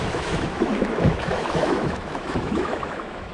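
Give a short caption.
Kayak running a shallow riffle: fast water rushing and splashing around the hull.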